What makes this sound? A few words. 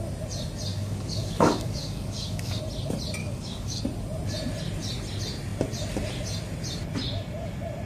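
bird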